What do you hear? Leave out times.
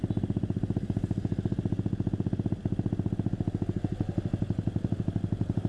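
Motorcycle engine running steadily while riding, heard close up from the rider's own bike.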